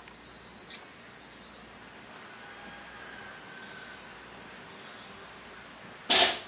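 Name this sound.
bird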